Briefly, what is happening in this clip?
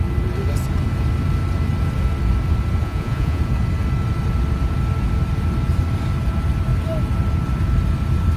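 Airliner cabin noise while the plane taxis: a steady low rumble from the engines and air system.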